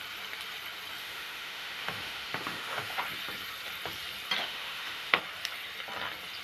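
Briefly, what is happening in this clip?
Besan-coated okra strips deep-frying in hot oil in a kadhai, a steady sizzle.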